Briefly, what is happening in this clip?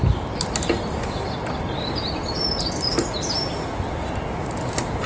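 A few sharp metallic clicks from a spanner working the self-locking nuts on the Jaguar E-type's half-shaft flange bolts, with birds chirping in the background.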